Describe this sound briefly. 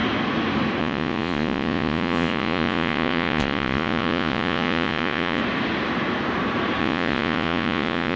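Boeing 777 freighter's twin GE90 turbofan engines running at low taxi power: a steady, even jet rumble with a faint thin tone held on top.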